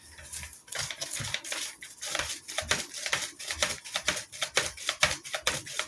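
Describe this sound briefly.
A baby wipe rubbed over a glossy laptop screen in rapid back-and-forth strokes.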